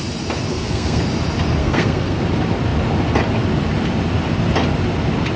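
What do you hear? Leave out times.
Drilling rig floor machinery running with a steady low rumble while drill pipe is broken out with a power tong, with scattered metal clanks.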